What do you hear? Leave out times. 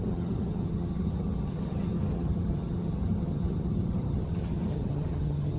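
Mercedes-Benz Conecto city bus heard from inside the passenger cabin while under way: a steady engine drone with road rumble.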